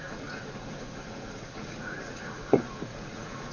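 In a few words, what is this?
room tone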